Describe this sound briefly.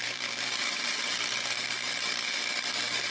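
Self-shielded flux-core arc welding with Lincoln Innershield .030 wire on a Harbor Freight 125 flux-core welder.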